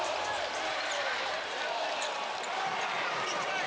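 Arena crowd murmuring steadily, many voices blended, with a few faint knocks from the court.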